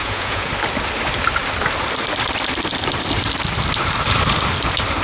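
Water poured from a plastic bottle into the small white body of an Airspresso espresso maker, splashing in a fine, crackling stream that starts about one and a half seconds in and grows louder. Wind rumbles on the microphone throughout.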